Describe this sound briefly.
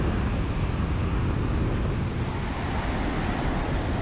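Ocean surf breaking and washing up the sand, with steady wind noise on the microphone.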